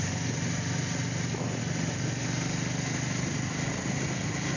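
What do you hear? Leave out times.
Motorcycle engine running as the bike rides along, with wind rushing over the microphone.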